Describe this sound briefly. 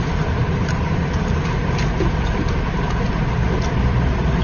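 Steady low background hum with faint scattered clicks and smacks of eating: chewing, and fingers working luchi on a steel plate.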